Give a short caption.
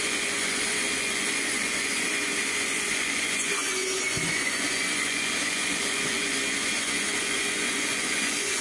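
Stainless-steel canister spray-extraction vacuum running steadily, a high whine over a loud rush of air, as its upholstery nozzle sucks water out of a flood-soaked car seat cushion. The whine dips slightly in pitch a few times.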